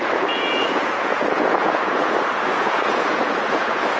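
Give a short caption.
City traffic and road noise heard from a moving car.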